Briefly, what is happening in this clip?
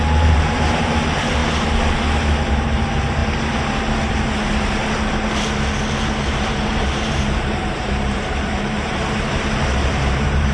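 Outboard motors on a towboat running steadily under load, towing a large cabin cruiser, with water rushing past the hull and wind buffeting the microphone.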